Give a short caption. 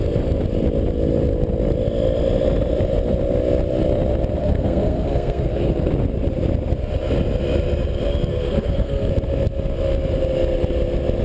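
BMW 650GS motorcycle engine running under way, its pitch rising and falling with the throttle, over a steady low rumble of wind on the bike-mounted camera.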